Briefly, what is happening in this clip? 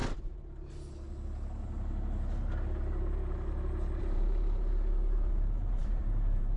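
Peterbilt 389X heavy rotator wrecker's diesel engine idling steadily.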